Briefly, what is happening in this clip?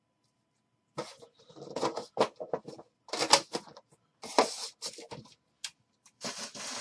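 Hands handling trading cards and a cardboard card box on a tabletop.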